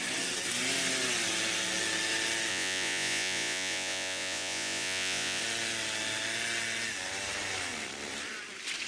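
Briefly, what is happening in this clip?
Chainsaw cutting into a large tree trunk, its engine note wavering slightly under load.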